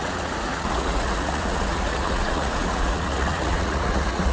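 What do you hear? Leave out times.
Creek water spilling over a low concrete ledge in a steady rushing.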